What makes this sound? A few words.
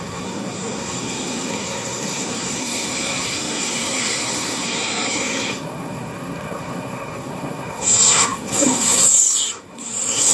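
lathe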